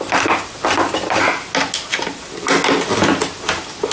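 Hand screwdriver turning wood screws into a plywood bracket: irregular small clicks and short scrapes of the driver and screws, with some handling of the wooden parts.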